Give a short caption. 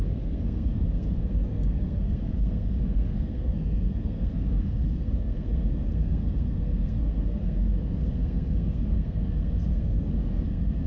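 Cabin noise of an Airbus A320-214 on approach, heard from a window seat by the wing: a deep, steady rumble of its CFM56 turbofan engines and the air rushing past, with a faint steady whine.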